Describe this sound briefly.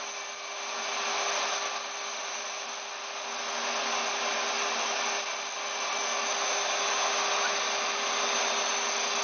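Small CNC router milling Depron foam.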